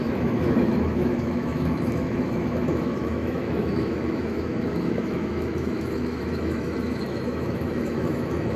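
Bath tap running into a bathtub, filling a bubble bath: a steady rush of water.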